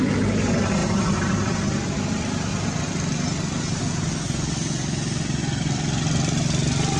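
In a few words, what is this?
vehicle engine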